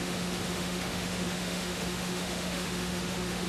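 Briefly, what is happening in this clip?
Glass recycling plant machinery running: a steady low hum under a continuous even noise of material moving through the plant.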